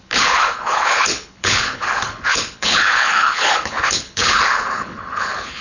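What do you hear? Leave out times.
A fingerboard with a Berlinwood Extrawide wooden deck is being ridden on a tabletop. Its small wheels roll across the table in a run of short rolls, each starting with a sharp clack of the board hitting the table.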